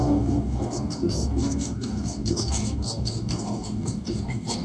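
Marker pen scratching and squeaking on a whiteboard as words are written: faint, irregular short strokes over a low room hum.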